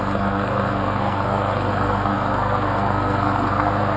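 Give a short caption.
Troy-Bilt TB230 21-inch walk-behind mower's Briggs & Stratton engine running steadily at full speed while mowing grass.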